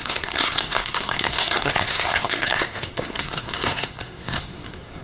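Crinkling and rustling of a Topps Heritage baseball card pack wrapper as it is torn open and the cards are slid out, with dense crackles that thin out over the last second or so.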